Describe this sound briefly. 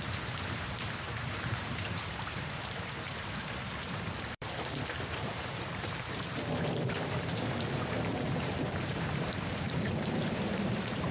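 Steady rain falling.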